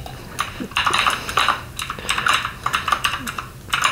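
Typing on a computer keyboard, fairly faint: short irregular runs of keystrokes with small pauses between them.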